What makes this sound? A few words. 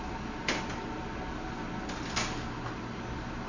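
kitchenware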